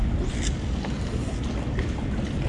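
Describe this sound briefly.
Wind rumbling on the microphone over water lapping at a small fishing boat, with a few faint clicks.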